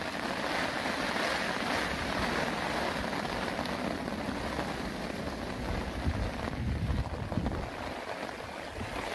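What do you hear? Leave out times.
Heavy rain drumming steadily on a nylon hammock tarp overhead.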